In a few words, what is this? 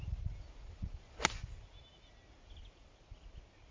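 golf club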